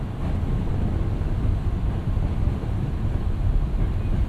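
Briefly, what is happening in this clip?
Hankyu 7000 series electric commuter train running, heard from inside the car: a steady low rumble of wheels and running gear that slowly gets louder.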